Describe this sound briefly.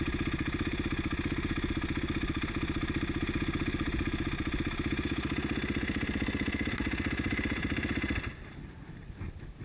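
Kawasaki KLX450 dirt bike's single-cylinder four-stroke engine running at low, steady revs, with a couple of sharp clicks.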